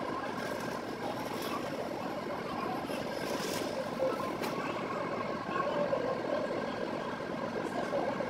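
Steady background noise with a faint hum, and a few brief crinkles of a plastic shopping bag being handled, the clearest about three to four seconds in.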